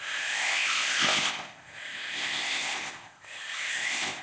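Remote-control toy Chevy Camaro ZL1's small electric motor whirring, with its tyres rolling on a hardwood floor. It comes in three surges of a second or so each as the car is driven in short bursts.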